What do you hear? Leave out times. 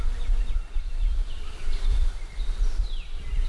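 Honey bees buzzing around an open nucleus hive whose frames are being handled, under a loud, fluctuating low rumble.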